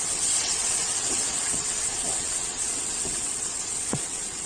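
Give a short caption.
Milk hissing and sizzling in a hot pan of grated beetroot, the hiss slowly dying down as it heats through. A couple of light clicks.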